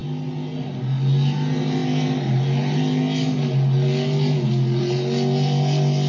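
Supercharged engine of a flat-bottom race boat running hard on a pass: one steady engine note that dips slightly in pitch a few times, with a hiss above it.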